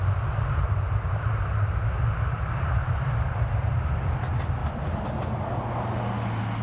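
Boeing 747-400's four Rolls-Royce RB211 turbofans at take-off thrust during the take-off roll and rotation: a steady, loud jet rumble, with a hiss that grows stronger from about four and a half seconds in.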